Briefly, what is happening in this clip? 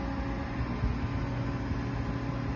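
JLG 4013 telehandler's Perkins diesel engine running steadily with a steady hydraulic whine as the telescopic boom retracts and lowers.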